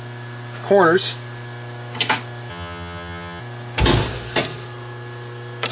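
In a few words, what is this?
lathe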